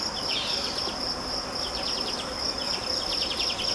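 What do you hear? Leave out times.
Insects trilling outdoors: a steady, high-pitched, rapidly pulsing trill that never stops.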